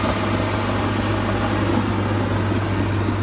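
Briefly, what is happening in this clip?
Heavy diesel engine of earthmoving machinery running steadily.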